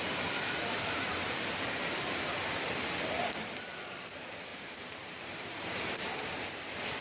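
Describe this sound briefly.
Cicadas buzzing steadily, a shrill pulsing drone, over a steady rushing noise.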